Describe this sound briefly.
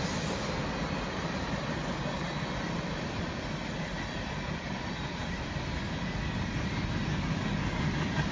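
A mixed freight train's cars (covered hoppers, boxcars and tank cars) rolling past at speed: a steady rumble of wheels on rail.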